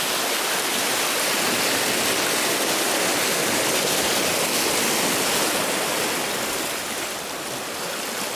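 Sea swell surging in around shoreline rocks, a rush of foaming water that builds to its loudest about halfway through and then ebbs away.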